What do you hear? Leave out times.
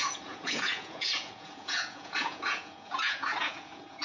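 A pack of dogs attacking a monkey.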